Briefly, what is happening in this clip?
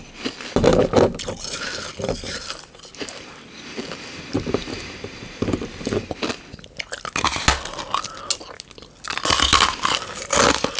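Close-miked crunching of carbonated ice, bitten and chewed in clusters of sharp crunches with short pauses between.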